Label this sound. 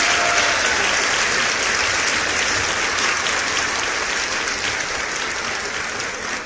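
applause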